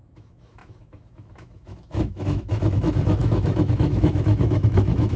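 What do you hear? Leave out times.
Drywall knife cutting shallow into drywall along a traced outline.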